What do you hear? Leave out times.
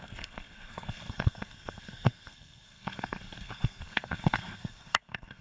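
Mountain bike riding fast over a rough gravel and dirt forest trail: the tyres rumble on the ground, with frequent sharp knocks and rattles as the bike jolts over bumps.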